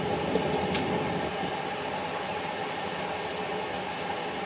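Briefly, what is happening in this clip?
Kitchen range hood fan running with a steady rushing hum, with a few light clicks and knocks.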